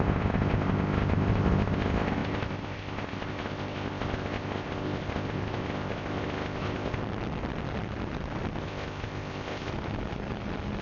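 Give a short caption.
Drone's electric motors and propellers buzzing steadily, heard through the camera carried on the drone itself.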